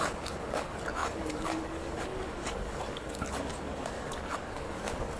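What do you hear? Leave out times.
Close-up eating sounds: fingers mixing and squeezing rice with dal on a steel plate, with chewing and lip smacks. Short wet clicks come throughout.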